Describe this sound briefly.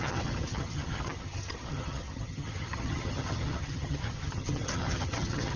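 Mountain bike descending a rough dirt trail: a continuous rumble of tires over dirt and roots, with frequent rattles and knocks from the bike.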